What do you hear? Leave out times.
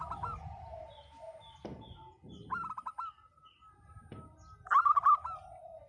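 Zebra dove (perkutut) cooing.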